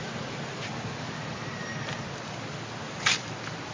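Dry leaves rustling and crackling on the ground as macaques shift about, with one sharp, loud crackle about three seconds in, over a steady background hiss.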